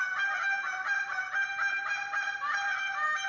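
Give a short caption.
A hand-blown goose call imitating Canada goose honks and clucks, with notes breaking between a low and a high pitch. It starts with separate honks and short phrases with brief pauses.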